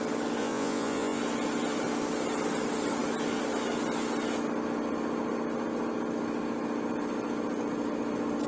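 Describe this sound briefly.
A motor running steadily with a constant hum.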